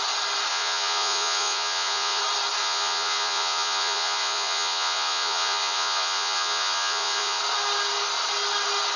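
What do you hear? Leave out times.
DeWalt DW618 router with a 90-degree V-bit running at one steady pitch while cutting continuously into wood, routing out the textured background of a carved sign.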